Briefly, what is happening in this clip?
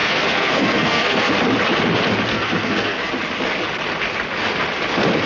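Heavy rain pouring down steadily, a dense downpour.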